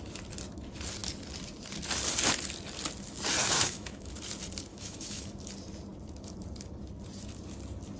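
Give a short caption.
Polyethylene raffia tape (Suzuran tape) crinkling and rustling as a tapestry needle draws it through crocheted stitches to sew the handle edges together.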